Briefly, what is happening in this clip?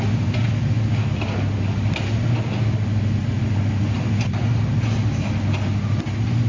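Cat 6090 hydraulic mining excavator running under load as it digs and loads, its engine giving a loud, steady low drone.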